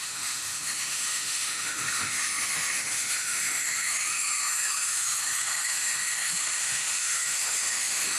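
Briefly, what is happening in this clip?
Battery-powered toy tram running on plastic toy-train track: its small motor whirs and its wheels rattle over the track joints.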